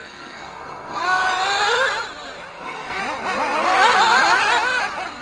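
Several nitro RC buggy engines whining at high revs, their pitch rising and falling quickly as they throttle up and back off, loudest about four seconds in.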